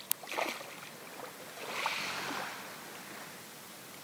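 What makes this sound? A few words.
water splashing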